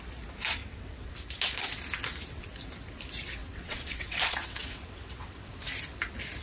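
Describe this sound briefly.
Slime being worked.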